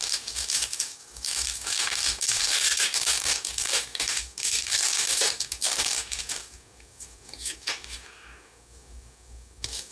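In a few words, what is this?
card pack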